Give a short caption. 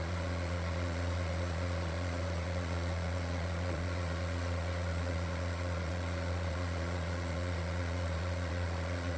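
Blaw-Knox PF400-A asphalt paver's John Deere four-cylinder turbo diesel running steadily, a constant deep drone.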